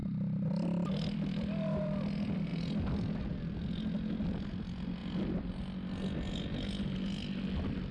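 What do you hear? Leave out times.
Honda Dio scooter's single-cylinder engine running with its silencer (muffler) removed, its open exhaust giving a loud, steady drone as it is ridden along.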